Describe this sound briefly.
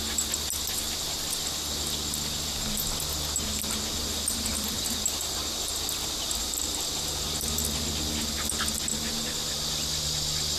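Steady high insect buzzing over a low rumble.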